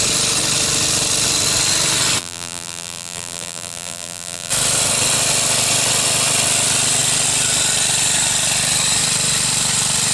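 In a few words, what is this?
air compressor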